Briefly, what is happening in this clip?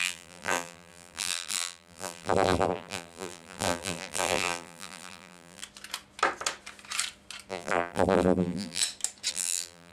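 Metal clicks, clinks and scraping of a Tokarev TT-33 pistol being field-stripped by hand: the slide, recoil spring, barrel bushing and small steel parts are worked loose and set down on the table, one sharp knock after another, with stretches of scraping in between.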